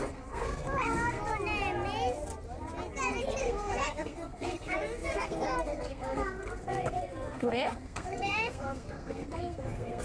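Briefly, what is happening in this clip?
Young children's voices.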